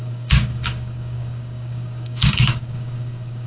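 Computer keyboard keys being struck in short bursts: a sharp clack about half a second in, a lighter one just after, and a quick cluster of keystrokes near three seconds, over a steady low hum.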